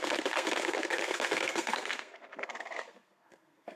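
Numbered raffle chips rattling inside a plastic box shaken by hand: a dense clatter for about two and a half seconds that thins out and stops.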